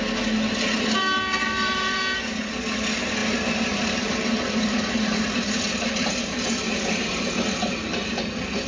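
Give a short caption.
Model NSW 48 class diesel locomotive hauling stock wagons on model track: a steady engine hum.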